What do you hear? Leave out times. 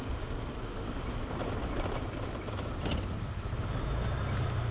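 Motor scooter running along a road: a steady low rumble, with a couple of faint ticks.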